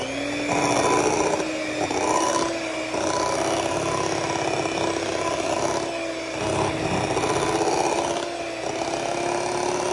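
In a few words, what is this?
hand mixer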